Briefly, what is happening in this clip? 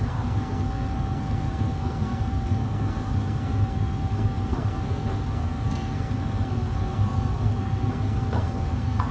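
Steady low roar of a commercial kitchen's wok range and extraction hood running, with a constant high hum over it. A few light metal clinks come and go now and then as utensils touch pans.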